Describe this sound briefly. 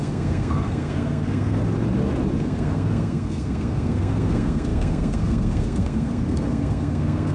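A Chevy 6.5-litre V8 turbo diesel in a dually pickup, heard from inside the cab, revving up and down as the truck is thrown around on snow.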